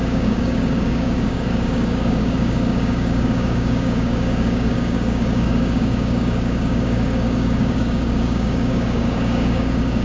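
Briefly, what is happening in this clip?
A ship's engine running steadily: a loud, even low drone that does not change.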